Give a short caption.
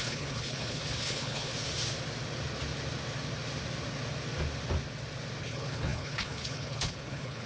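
Plastic bag crinkling and rustling as it is pulled off a portable cassette toilet, over a steady low hum.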